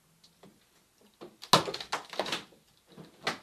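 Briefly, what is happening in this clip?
Steel pry bars levering a wooden boat hull up off its plywood building forms.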